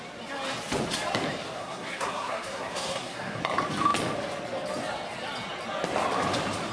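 Bowling alley: a bowling ball thuds onto the lane and rolls away, then crashes into the pins about three and a half seconds in. A steady chatter of many voices runs underneath.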